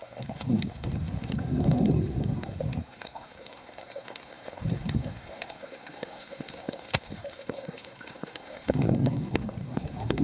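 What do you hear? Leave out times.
Muffled underwater sound picked up by a camera held beneath the surface: water sloshing and gurgling around the camera.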